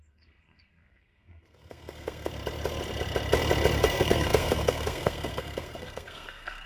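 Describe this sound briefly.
Two-stroke paramotor engine (Fly Products Eclipse with Moster motor) running on the ground.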